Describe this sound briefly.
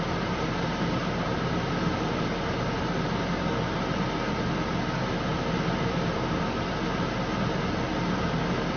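A wok of beef fat pieces boiling hard in water over a gas burner, the early wet stage of rendering tallow, heard as a steady rushing noise under a constant hum.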